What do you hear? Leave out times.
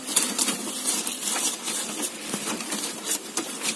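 Light rustling and scattered irregular clicks of a leafy berry branch being handled against a wire-mesh bird cage and its woven plastic sack cover.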